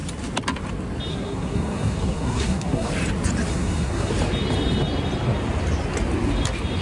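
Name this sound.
car door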